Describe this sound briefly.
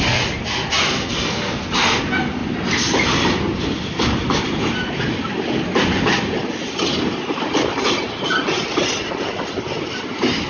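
Container freight wagons rolling past at close range: a steady rumble with the wheels clacking over the rail joints.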